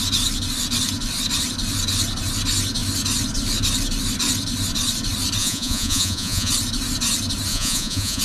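Steel kitchen knife blade being stroked back and forth on a wet whetstone, grinding the edge in quick, even, repeated strokes.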